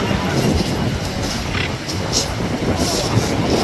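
Blue-and-gold macaws giving a few short, harsh squawks over steady wind noise on the microphone.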